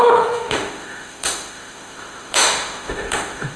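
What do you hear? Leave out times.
Sharp slaps struck in a finger-hitting game: about six sudden cracks at uneven intervals.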